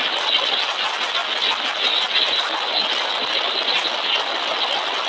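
Steady rushing road and wind noise of vehicles on the move, holding an even level throughout.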